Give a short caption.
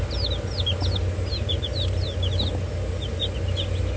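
A brood of young chicks peeping constantly in short, high, falling cheeps.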